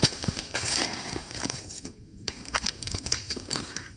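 Plastic bags and packaging crinkling and rustling as goods are handled, with irregular sharp crackles, a few louder ones in the second half.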